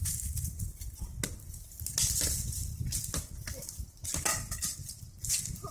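Dry twigs and leaf litter crunching and snapping on a woodland floor in a run of irregular sharp cracks, loudest about two seconds in and again a little past four seconds.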